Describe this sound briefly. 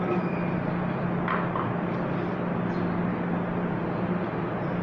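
Steady low hum of workshop background noise.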